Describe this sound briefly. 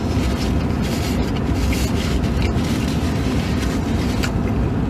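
Soft rustling of a paper napkin wiped across the mouth and of the cardboard sandwich box, with scattered small clicks, over a steady low hum while a mouthful of sandwich is chewed.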